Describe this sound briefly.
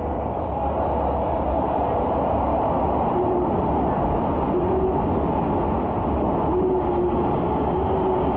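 Keisei 3000-series (3050-type) electric train running through an underground station at speed without stopping.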